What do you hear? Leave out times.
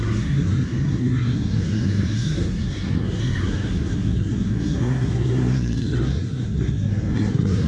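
Several dirt bike engines running nearby, their pitch rising and falling as they are revved, with people's voices in the background.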